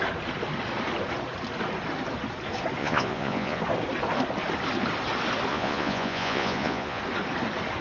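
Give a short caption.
Water rushing and splashing along the hull of a Finn sailing dinghy under way, with wind on the microphone.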